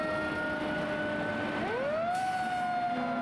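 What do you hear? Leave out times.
Fire truck sirens on a responding fire engine, over road and engine noise.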